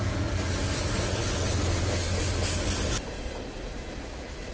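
Diesel-electric freight locomotives passing close by, their engines giving a loud, steady low drone. About three seconds in it cuts abruptly to the quieter rumble and rattle of freight cars rolling past.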